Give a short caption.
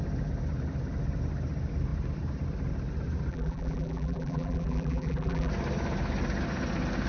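Gas-powered engine of a Mercedes-Benz 2628G sludge vacuum truck idling steadily.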